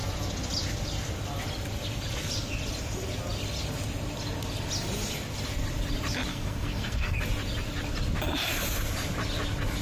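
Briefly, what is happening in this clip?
Young dogs scuffling and digging in loose sand, with short scratchy sounds scattered over a low rumble.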